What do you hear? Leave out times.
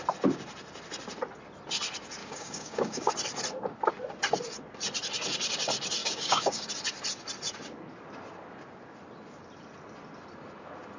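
Paintbrush scrubbing paint onto a stretched canvas in four spells of brisk strokes.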